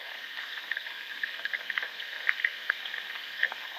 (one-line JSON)
{"title": "Voverynė, Lithuania, lake underwater", "date": "2020-06-22 17:50:00", "description": "underwater sounds in the lake", "latitude": "55.54", "longitude": "25.62", "altitude": "152", "timezone": "Europe/Vilnius"}